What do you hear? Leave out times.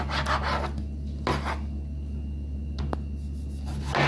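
Kitchen knife slicing ripe mango flesh against a cutting board.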